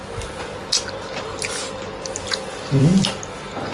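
Someone tasting fresh raspberry jam: a few soft mouth smacks and clicks, and a short rising "mm" about three seconds in.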